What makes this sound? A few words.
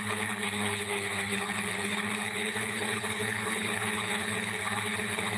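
quadcopter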